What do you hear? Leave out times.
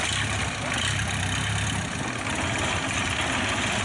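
Kubota combine harvester's diesel engine running hard as the machine drives along.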